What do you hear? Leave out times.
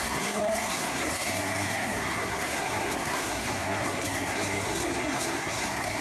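Hydraulically driven split-frame pipe cold cutting and beveling machine running on a 30-inch, 60 mm-wall steel pipe.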